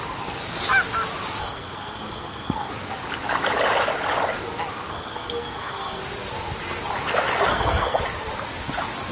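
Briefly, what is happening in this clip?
Distant wild animal calls.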